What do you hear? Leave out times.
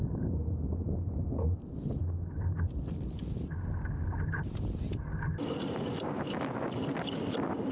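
Wind buffeting the microphone over water rushing and splashing along the hull of a small wooden lug-rigged sailboat under sail in a fresh breeze.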